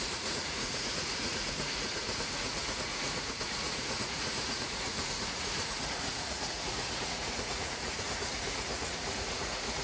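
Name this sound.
train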